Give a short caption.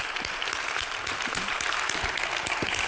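Audience applause in a theatre.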